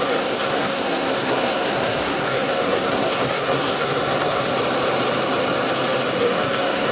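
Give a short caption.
Single-engine turboprop jump plane's engine and propeller running, heard from inside the cabin.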